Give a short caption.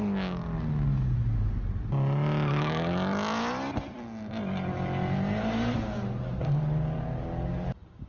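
Turbocharged Honda Civic hatchback's four-cylinder engine revving hard as the car accelerates away, its pitch climbing and dropping through the gears.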